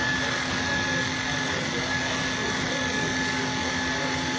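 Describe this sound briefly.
Corded electric hair clippers running with a steady buzz as they cut hair short on top of the head.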